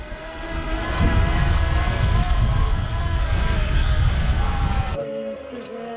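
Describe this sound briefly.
Zipline trolley pulleys running along the steel cable.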